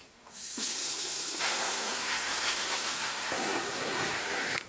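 White laundry powder poured in a steady stream into a plastic tub, a continuous hiss that begins about half a second in and cuts off sharply near the end.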